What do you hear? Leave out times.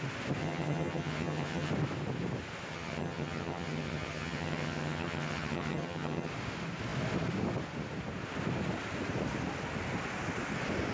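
Torrential rain pouring down in a windy storm, a dense steady hiss.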